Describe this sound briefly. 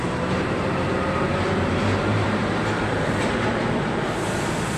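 Heavy diesel trucks, among them concrete mixers and tankers, running through a steep hairpin bend amid passing cars; several overlapping engine notes rise and fall over a steady traffic noise.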